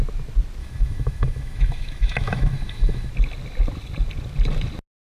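Daiwa Ninja LT spinning reel being cranked as a small hooked sea bass is reeled in, with irregular low knocks and rumble from handling and splashes of the fish at the surface. The sound cuts off suddenly near the end.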